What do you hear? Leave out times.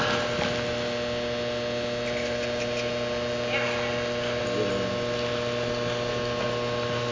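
Steady electrical mains hum on the recording, with a few faint, brief voice-like sounds in the background.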